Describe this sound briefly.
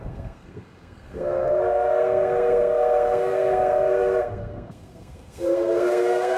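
Steam whistle of the C12 66 steam locomotive blown wide open in long, loud blasts that sound several tones at once.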